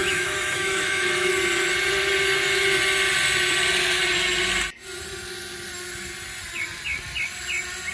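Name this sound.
RC motor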